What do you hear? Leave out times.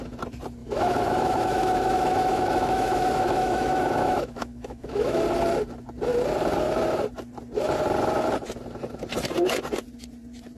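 Electric sewing machine sewing a straight topstitch in a series of short runs.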